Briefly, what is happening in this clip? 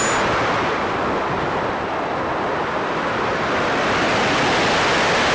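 Model airplane's motor and propeller whining at a steady pitch under a loud rush of air past the onboard microphone.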